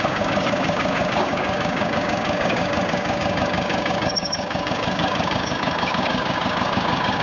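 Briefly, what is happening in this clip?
Engine of a small narrow-gauge internal-combustion locomotive running steadily with a fast, even beat.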